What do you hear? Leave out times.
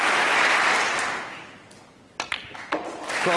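Snooker audience applauding in three bursts, with a single sharp ball click just before the first. The last burst is longer and louder.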